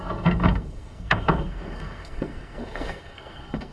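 Scattered knocks and clatter on a fishing boat, with one sharp knock near the start and a pair about one and a half seconds in, as a landing net and a caught trout are handled aboard, over a low rumble.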